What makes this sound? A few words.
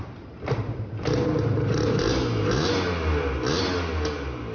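motorcycle engine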